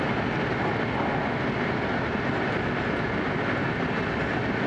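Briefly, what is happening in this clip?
E4 series Shinkansen running at speed through a tunnel, heard from inside the passenger car: a steady, unbroken rumble and rush of wheels and air with no let-up.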